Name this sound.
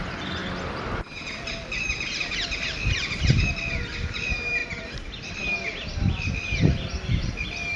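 bird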